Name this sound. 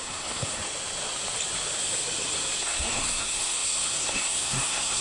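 footsteps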